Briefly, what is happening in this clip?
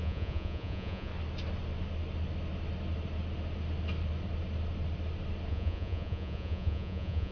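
Hidromek 220 excavator's diesel engine running steadily, heard from inside the cab.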